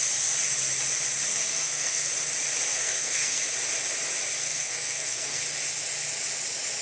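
A woman's long, steady hissed 's' exhale through the teeth, kept even with no break. It is the slow, controlled release of breath in a diaphragmatic breathing-support exercise, stretched over a count of ten.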